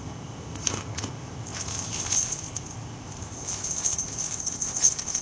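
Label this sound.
kitten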